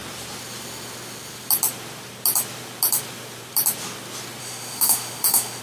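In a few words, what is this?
computer mouse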